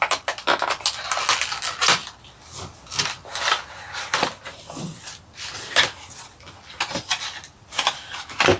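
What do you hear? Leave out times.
Handling noise of a small paperboard box being opened and unpacked: irregular rustling, scraping and clicks of cardboard and a plastic bottle tray, with a few sharper clicks standing out.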